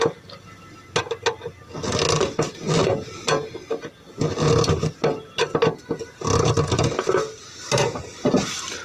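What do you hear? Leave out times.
Screwdriver working the screws of a plastic terminal block: irregular metallic clicks and short scrapes of the blade in the screw heads.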